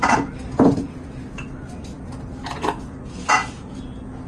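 Kitchenware clinking and knocking, a handful of short separate clinks, the sharpest about three and a half seconds in, as the finished spice powder is handled in its bowl.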